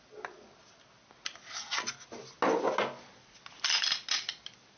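A Glock 17 pistol being handled to unload it: the magazine is released and the slide is pulled back, giving a run of sharp clicks and scraping slides of metal on polymer. The loudest clatter of clicks comes about four seconds in.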